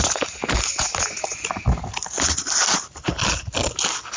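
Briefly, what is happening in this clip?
Sheets of paper rustling and crinkling as they are handled right against the microphone, in a run of irregular crackles and rubs.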